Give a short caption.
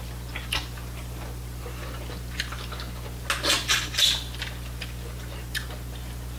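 Eating sounds from a seafood boil of crab legs.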